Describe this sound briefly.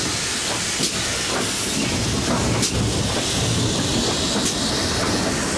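Steam train moving slowly: a steady rumble and steam hiss.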